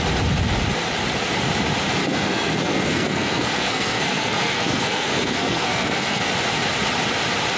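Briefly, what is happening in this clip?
Water spilling over a low river weir and splashing into the pool below, a steady rushing noise.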